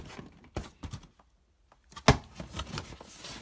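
Shoes and cardboard shoe boxes being handled and shifted: a run of small knocks and clicks, then a short pause, then one loud thunk about two seconds in, followed by softer rustling.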